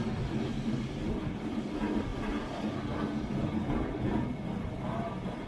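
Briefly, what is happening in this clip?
Lisbon Tram 28's vintage electric tramcar running along its rails, heard from aboard: a steady low rumble of wheels and motor.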